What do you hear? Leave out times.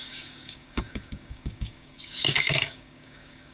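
Clear acrylic stamping block and stamp being handled on a craft mat.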